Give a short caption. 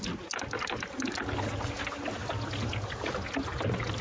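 Water washing along the hull of a small wooden sailing dinghy under way, with wind on the microphone.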